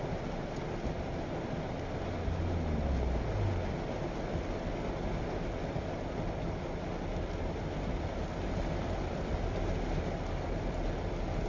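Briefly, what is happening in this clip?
City traffic in the rain.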